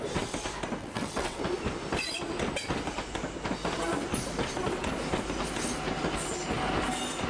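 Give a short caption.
InterCity 125 High Speed Train departing and passing close by, its coach wheels clicking rapidly over rail joints and points.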